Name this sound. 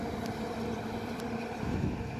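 passenger train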